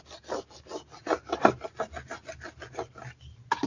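Plastic card squeegee scraped quickly back and forth over transfer tape on cut vinyl lettering, several short rubbing strokes a second, stopping shortly before the end. It is burnishing the transfer tape so that it grabs the vinyl letters.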